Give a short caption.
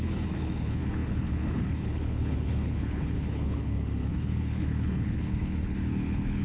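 Ducati Panigale V4S's 1103 cc V4 engine running hard at motorway speed, heard from the rider's seat under wind rush.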